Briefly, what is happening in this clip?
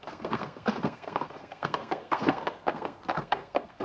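Hooves of several horses clattering: a dense run of irregular knocks and clops.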